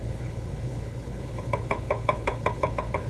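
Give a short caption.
A utensil tapping a white ceramic bowl.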